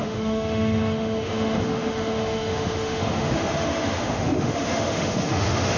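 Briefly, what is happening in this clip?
John Deere tracked excavator's diesel engine running with a steady high hum over a low rumble while its bucket works in shallow water.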